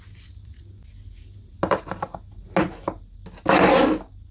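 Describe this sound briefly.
Thick yellow slime with small foam beads worked between the fingers. Faint crackles come first.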